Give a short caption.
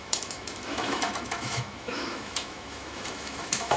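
Cockatiel's claws and beak tapping and scratching on a wooden chest of drawers and a hand as it steps up onto a finger: faint scattered clicks.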